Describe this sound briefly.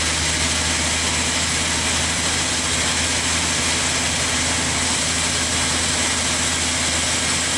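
Band sawmill running with its blade cutting lengthwise through a large log: a steady low motor hum under an even hiss of the blade in the wood.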